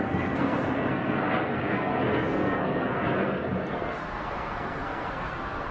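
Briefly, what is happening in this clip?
Jet airliner engines running with a whine that slides slightly down in pitch.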